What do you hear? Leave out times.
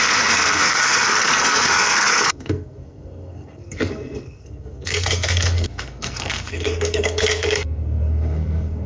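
Kitchen utensil sounds: knocks and clinks of bowls, jugs and lids.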